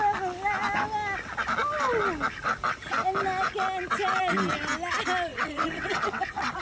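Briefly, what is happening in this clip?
A flock of white domestic ducks quacking, many short quacks coming fast and overlapping.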